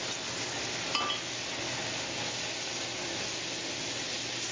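White wine sizzling and hissing steadily in a hot skillet of chicken, onions, mushrooms and peppers as it boils off in steam, deglazing the pan. One short click about a second in.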